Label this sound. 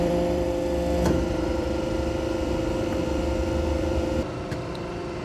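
machinery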